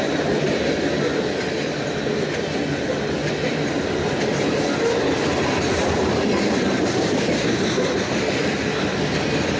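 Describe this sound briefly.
Freight train of covered hopper cars rolling past close by: a steady rumble and clatter of steel wheels on the rails.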